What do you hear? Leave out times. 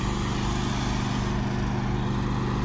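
Bobcat S205 skid-steer loader's diesel engine running steadily, a constant low hum with even pitch.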